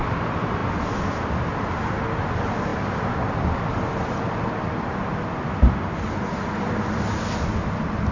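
Steady outdoor traffic noise, with a few swells as vehicles pass and a single low thump about five and a half seconds in.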